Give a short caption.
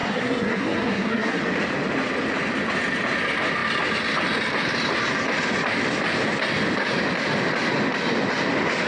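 Norfolk Southern mixed freight train of gondolas, hoppers and tank cars rolling past, its steel wheels rumbling steadily and clicking over the rail joints.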